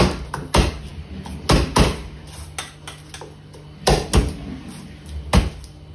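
Garlic cloves being pounded on a wooden cutting board: about eight sharp, irregular knocks, several coming in quick pairs.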